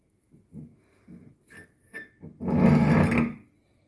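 Meat grinder crushing big Orbeez gel balls: a few faint short sounds, then one louder noise about a second long past the middle.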